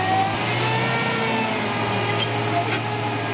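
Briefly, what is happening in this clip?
Amtrac (amphibious assault vehicle) engine revving up and down as the vehicle drives.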